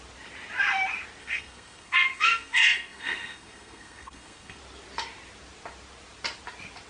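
A domestic cat meowing: a short call about half a second in, then three quick high calls between two and two and a half seconds in, the last the loudest.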